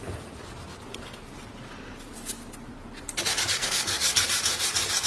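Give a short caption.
A sanding sponge rubbed by hand over the wooden top of an old coffee maker.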